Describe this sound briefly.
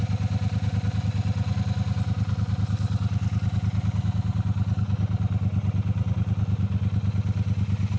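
2023 Triumph Speedmaster's 1200 cc parallel-twin engine idling through its stock exhaust.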